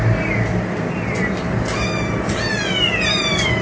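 Kittens mewing faintly: several short, high-pitched cries, each falling in pitch, scattered through a few seconds.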